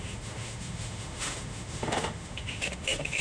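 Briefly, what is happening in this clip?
Scattered clinks and knocks of a stainless steel basin and a knife as a fish is handled and cut, with a few louder clanks among them.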